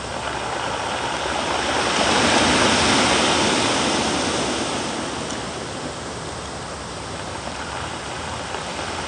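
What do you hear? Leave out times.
Sea waves breaking and washing up a pebble beach.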